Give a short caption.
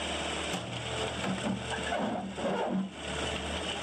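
Bobcat T590 compact track loader's 66 hp Doosan diesel engine running steadily while the machine drives and turns on its rubber tracks.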